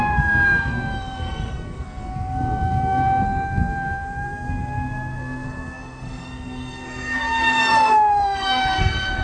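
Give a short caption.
Electric ducted-fan motor of a radio-controlled MiG-35 model jet whining steadily in flight, its pitch drifting slowly up and down with throttle.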